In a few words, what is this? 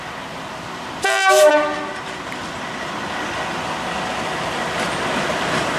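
diesel locomotive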